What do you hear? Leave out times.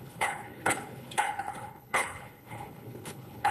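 Stainless steel plate knocking and scraping against the rim of a steel bowl as grated cabbage is tipped and pushed off it: about a dozen sharp, irregular metal clinks.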